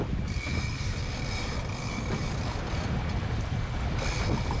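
Wind buffeting the microphone over the steady rumble of a boat with outboard motors at sea, with a faint steady high whine.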